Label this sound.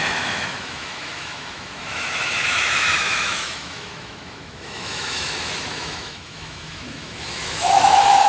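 steam locomotive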